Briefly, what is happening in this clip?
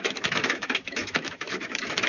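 Heavy rain with hail: a dense, irregular pattering of hailstones striking, many sharp ticks over a steady rush of rain.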